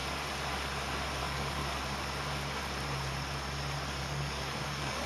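A motorboat's engine running steadily, a low even drone under a constant hiss.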